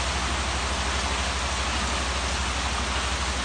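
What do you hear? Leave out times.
Heavy rain falling.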